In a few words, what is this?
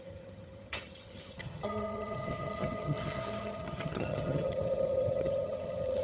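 ringing tone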